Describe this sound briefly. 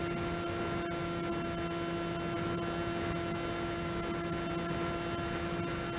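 Electric motor and propeller of an FMS Red Dragonfly RC plane whining steadily, heard through an onboard action camera over a hiss of rushing air.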